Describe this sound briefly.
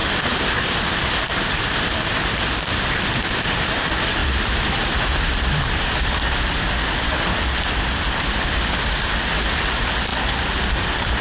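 Cats chewing raw fish at close range: wet crunching with scattered small clicks over a steady hiss.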